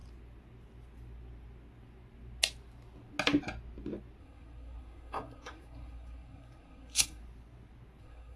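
Scattered light clicks and taps of hands handling a crochet piece and its tools, ending with a sharp click about six and a half seconds in as a pocket lighter is struck.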